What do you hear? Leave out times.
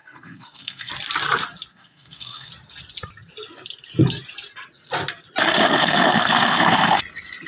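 Water from an outdoor tap running into a steel mug and splashing onto a concrete slab, in several short gushes.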